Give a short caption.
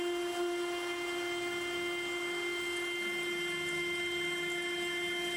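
Spindle of a CNC stone router running with a steady high-pitched whine while its water-cooled tool cuts a circular groove into a stone slab.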